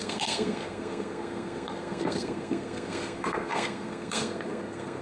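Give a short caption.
Several light, scattered clicks and taps of small nail tools and items being handled on the worktable, over a faint steady hum.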